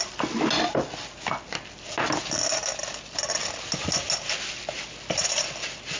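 Stainless steel mixing bowl knocking and clanking against the counter in irregular bumps with a brief metallic ring, as gloved hands knead ground beef into a ball inside it. The loudest knock comes a little over one and a half seconds in.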